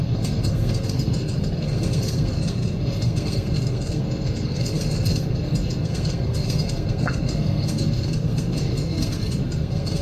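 A steady low rumble of background noise, with one brief rising chirp about seven and a half seconds in.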